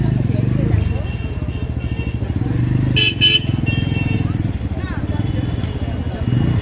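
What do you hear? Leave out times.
Busy street-market traffic: scooter and motorbike engines running at low speed under a murmur of crowd voices, with vehicle horns honking several times.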